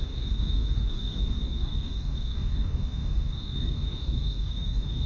Soundscapes > Urban
Nighttime In Suburbs
Suburban area at nighttime with some cars and trains passing by in the distance.